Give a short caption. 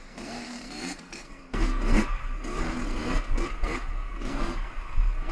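Kawasaki dirt bike engine revving up and down over and over as it rides a rough trail.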